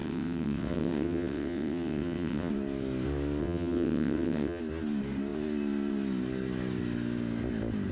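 Motocross bike engine heard from on board while riding, its pitch rising and falling several times as the throttle is opened and shut through the track's corners and straights.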